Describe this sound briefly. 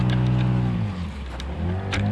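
An engine running steadily.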